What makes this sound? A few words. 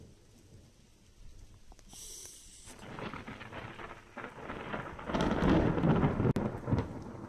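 thunder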